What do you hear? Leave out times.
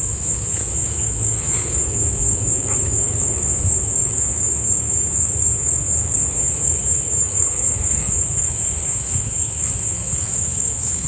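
A steady, high-pitched, unbroken drone of insects singing in chorus, over a continuous low rumble.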